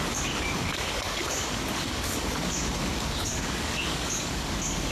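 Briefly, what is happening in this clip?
Jungle ambience.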